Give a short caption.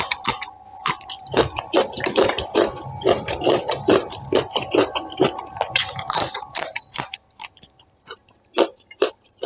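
A person chewing and biting food with the mouth, in irregular wet clicks and crisp crunches, including crunchy bites of raw vegetable.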